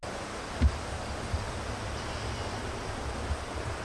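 Outdoor ambience with wind buffeting the microphone: a steady hiss over an uneven low rumble, with one brief thump about a second in.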